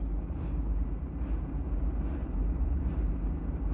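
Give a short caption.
Steady low rumble and hiss of an old archival recording.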